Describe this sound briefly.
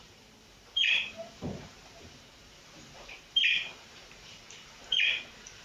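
A towel sliding on a tile floor under bare feet during plank knee tucks.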